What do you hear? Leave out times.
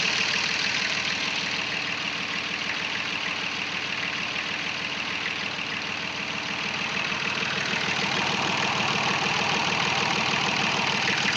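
Perkins three-cylinder diesel engine idling steadily with the usual diesel knock, running evenly.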